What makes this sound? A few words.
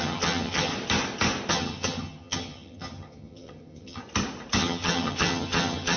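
power hammer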